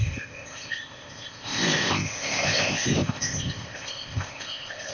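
Pack ponies and mules on a stony mountain trail: uneven hoof and foot steps with a light clink of harness bells, busier and louder from about two seconds in.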